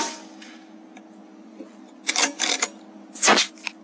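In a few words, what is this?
air rifle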